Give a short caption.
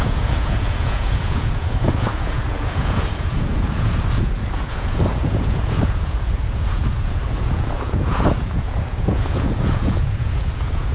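Wind buffeting the camera's microphone in a snowstorm, a steady heavy rumble, with scattered knocks and brief swishes over it.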